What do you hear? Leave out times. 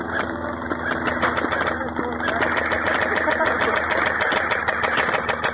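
Airsoft guns firing.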